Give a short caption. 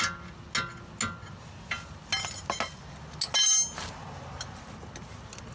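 Metal hand tools clinking and knocking as they are handled.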